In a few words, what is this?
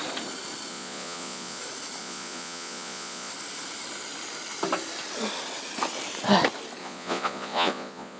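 hiss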